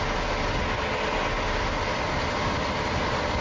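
Loud, steady motor-vehicle noise: an engine running close by with a faint even hum under a hiss.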